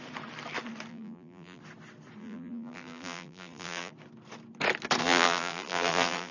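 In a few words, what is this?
plastic bag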